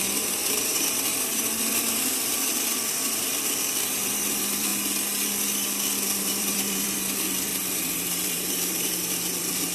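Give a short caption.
Brass gear train of a Seikosha 8-day clock movement whirring at speed with its fan governor removed, as the mainspring is let down and unwinds into a restraining wire loop.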